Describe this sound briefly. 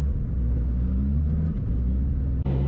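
Dump truck's diesel engine running while driving.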